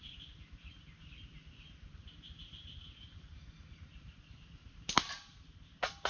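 A rubber-band slingshot fired once with a loud sharp snap near the end. Just under a second later come two quick sharp clacks with a short metallic ring, the steel shot striking a hanging tin can. Faint high birdsong or insect chirping runs underneath.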